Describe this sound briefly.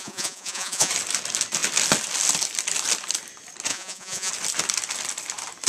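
Plastic poly mailer bag crinkling and crackling as it is handled and torn open by hand, a dense run of rustling with a few brief pauses.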